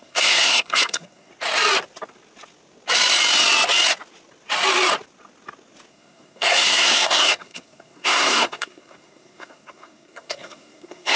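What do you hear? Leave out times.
A cordless drill-driver running in bursts into wood as the chair's back slats are screwed down.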